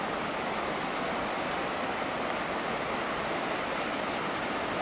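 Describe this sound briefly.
Mountain river running over rocks and rapids below a bridge: a steady rush of white water.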